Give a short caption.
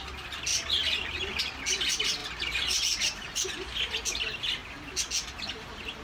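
Many small birds chirping and calling, a busy run of short chirps without a break.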